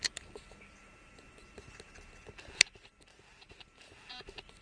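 Sparse small clicks and ticks over a faint steady hum, with one sharper click a little before three seconds in.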